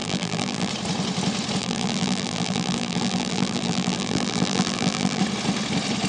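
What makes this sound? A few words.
motorcycle engine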